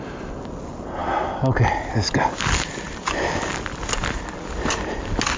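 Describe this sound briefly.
A hiker's footsteps crunching on a rocky, gravelly trail.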